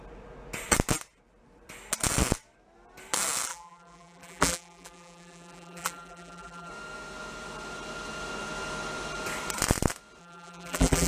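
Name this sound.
MIG welder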